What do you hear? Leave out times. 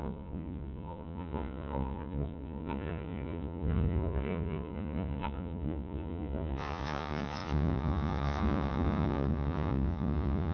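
Wind buffeting the microphone of a handlebar-mounted camera on a road bike riding in a pack, with road and tyre rumble and constant small rattles and knocks of the bike and mount.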